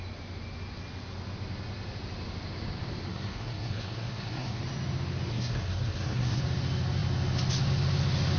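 Diesel locomotive engine running with a low drone that grows steadily louder, rising a little in pitch about halfway through.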